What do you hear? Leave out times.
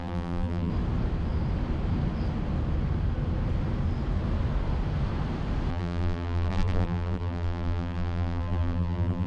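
Steady low rumble of wind and road noise from a car driving, picked up by an onboard GoPro camera.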